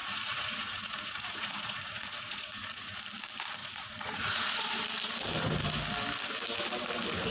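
Minced-meat seekh kababs sizzling steadily as they shallow-fry in hot oil in a nonstick frying pan, with a low knock a little past halfway.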